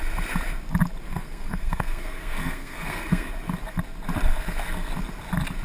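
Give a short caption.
Snowboard sliding and scraping over packed, tracked snow in a run, with irregular bumps and chatter as the board rides over the ruts, and wind on the microphone.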